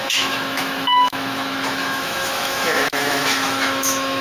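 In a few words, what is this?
elevator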